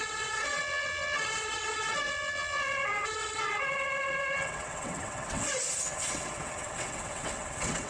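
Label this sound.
siren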